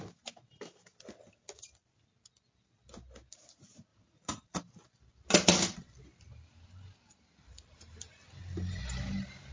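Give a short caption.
A cardboard box sealed with packing tape being handled and opened by hand: scattered taps, knocks and scrapes of cardboard, with a few longer tearing noises from the tape.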